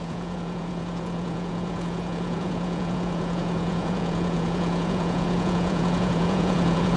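Comfort Zone electric fan heater running on high heat: a steady fan-motor hum under a rush of blown air, growing gradually louder.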